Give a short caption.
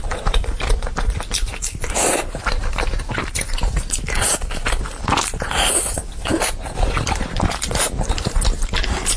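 Close-miked eating of braised pork belly and thick noodles: many wet mouth clicks and chewing smacks, with several longer, louder slurps.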